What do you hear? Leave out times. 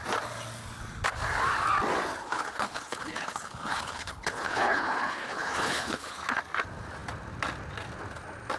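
Skateboard wheels rolling and carving through concrete bowls and transitions, broken by frequent sharp clacks of the board on coping and on landings.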